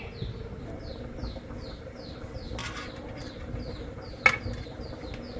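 A knife cutting a boiled egg on a steel plate, with a brief scrape about two and a half seconds in and one sharp click against the plate near the end. Behind it, a small bird chirps repeatedly, short high falling chirps about three a second.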